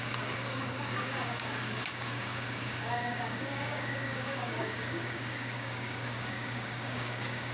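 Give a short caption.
Steady low electrical or fan hum in a small room, with faint background voices and a few short sharp clicks.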